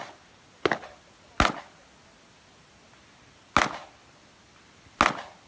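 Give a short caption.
Handgun shots, about eleven at an uneven pace, some much louder than others.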